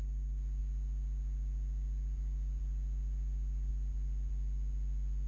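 Steady low electrical hum with several evenly stacked overtones and a faint thin high whine above it, the constant background of the recording. A few faint soft ticks sit in it.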